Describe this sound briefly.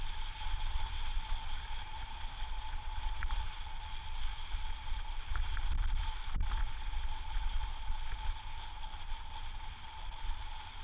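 Muffled low rumble of a bicycle riding down a snow-covered trail, heard through the camera, with a steady high whine throughout and a few sharp ticks.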